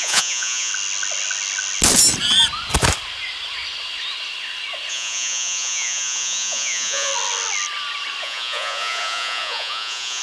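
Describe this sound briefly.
Jungle ambience: a steady insect drone.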